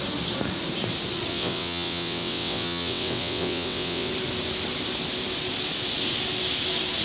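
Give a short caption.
Steady hissing noise with a faint, steady low hum underneath and a few faint ticks.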